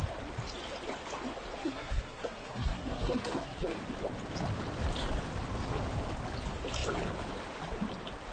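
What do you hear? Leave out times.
Choppy lake water lapping and slapping against the shore in small irregular splashes, with wind rumbling on the microphone.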